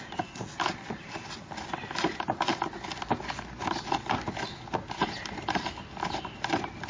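Irregular clicks and light knocks of a screwdriver working a screw out from under the plastic fender of a ride-on toy tractor.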